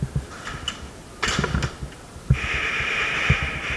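Soft low thuds of footsteps and gear movement from a player moving around, then a steady hiss lasting over a second near the end.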